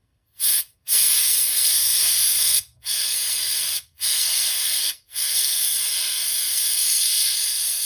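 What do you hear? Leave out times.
Airbrush spraying paint: a high, steady hiss of air that starts and stops as the trigger is worked.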